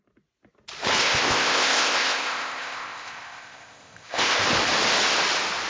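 Two ocean waves breaking and washing out: a sudden surge about half a second in that fades slowly, then a second surge about three and a half seconds later that fades the same way.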